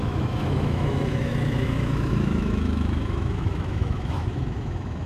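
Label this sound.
vehicle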